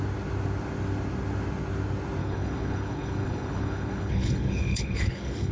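Steady low machine hum with a few fixed pitches, and a handful of short clicks about four and a half seconds in.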